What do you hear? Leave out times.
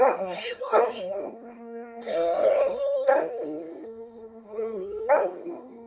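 A large black dog and a woman howling together.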